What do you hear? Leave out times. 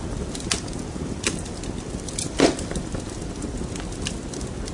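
Fireplace fire crackling: irregular sharp pops and snaps over a soft, low hiss, with a handful of louder pops scattered through.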